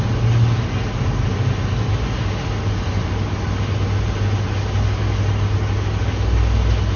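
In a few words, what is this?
waterfall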